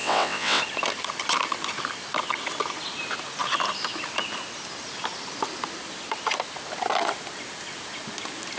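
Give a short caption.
Handling sounds of a CBC 20-gauge break-action single-shot shotgun being loaded: scattered light clicks and taps as a shell is taken from its box and put into the chamber.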